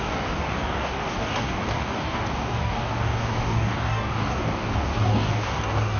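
Steady rush of flowing creek water, with wind rumbling on the microphone.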